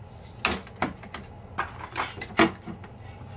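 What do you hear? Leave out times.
Handling clatter of pistols in a small steel portable gun safe.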